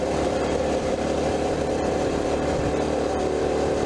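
Mini bike engine running at a steady, even pitch while the bike cruises along a dirt road.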